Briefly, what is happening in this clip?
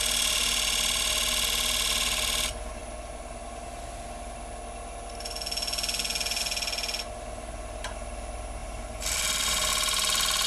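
Skew chisel, used flat as a negative rake scraper, scraping the face of a wooden bowl spinning on a wood lathe, in three passes.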